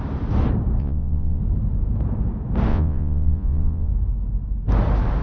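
Wind buffeting the microphone of a camera on a moving bicycle: a steady low rumble, with two short whooshes and a sudden sharpening of the sound about four and a half seconds in.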